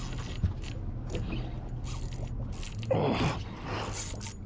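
Spinning reel being wound in against a hooked fish on a bent rod, its gears running with a grainy ticking, over a steady low hum. A person's voice breaks in briefly about two and a half seconds in.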